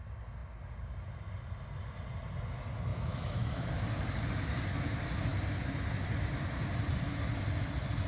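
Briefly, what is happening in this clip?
Deutsche Bahn ICE T high-speed electric multiple unit passing at speed.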